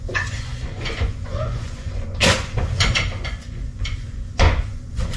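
Kitchen cupboard doors and groceries being handled: two sharp knocks about two seconds apart, with lighter clicks between.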